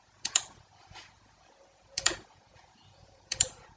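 Computer mouse clicking: three sharp double clicks spread over about three seconds, with one faint click between the first two.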